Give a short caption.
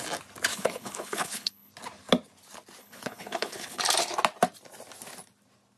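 Packaging being handled, torn and crumpled: irregular rustling and tearing.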